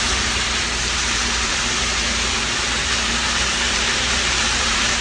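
Cut vegetables and pork sizzling steadily in a frying pan as they are stir-fried, over the even whir of a kitchen exhaust fan.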